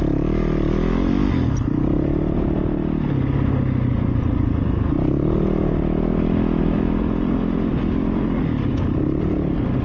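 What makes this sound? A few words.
engine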